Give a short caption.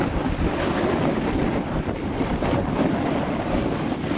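Toboggan towed fast over packed snow behind a Kawasaki Brute Force ATV: a steady loud noise of the sled scraping and hissing over the snow and wind on the camera, with the ATV's engine running ahead.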